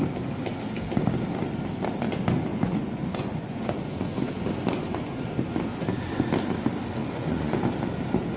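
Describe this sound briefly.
Many fireworks going off at once, their bangs and crackles overlapping into a constant rumble.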